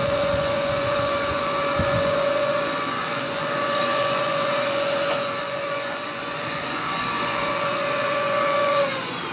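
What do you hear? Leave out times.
Forbes vacuum cleaner running with a steady high whine and a rushing of air as its floor brush is worked over a carpet rug.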